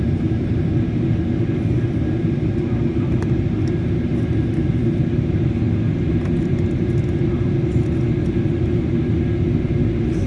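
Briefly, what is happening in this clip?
Steady cabin roar of a Boeing 777-300ER descending toward landing, heard from a window seat: engine and airflow noise, an even low rumble that holds level throughout.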